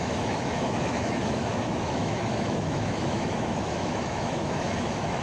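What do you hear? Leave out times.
WAP7 electric locomotive and its Shatabdi Express coaches passing close by at about 110 km/h: a loud, steady rush of wheels on rail.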